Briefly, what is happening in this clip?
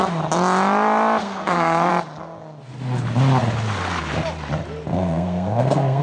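Toyota Celica GT-Four ST165 Group A rally cars, with their 3S-GTE 2.0-litre turbocharged four-cylinder engines, revving hard under acceleration. The pitch climbs and falls with each gear change.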